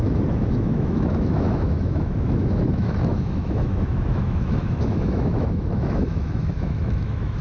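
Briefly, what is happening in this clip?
A carbureted inline-four Suzuki Bandit 600 motorcycle engine runs while riding.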